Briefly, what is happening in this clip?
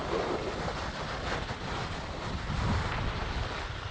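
Wind buffeting the microphone over the hiss and scrape of skis carving on packed snow.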